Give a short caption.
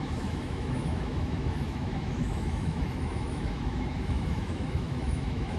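Freight train of VTG JNA open box wagons running past close by: a steady rumble of wagon wheels on the rails.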